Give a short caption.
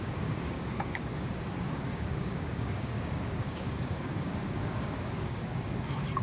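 Steady low rumble of background noise, even in level throughout.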